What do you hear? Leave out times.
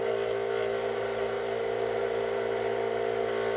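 Scroll saw running with a steady motor hum, its blade cutting 5 mm plywood as the workpiece is fed through by hand.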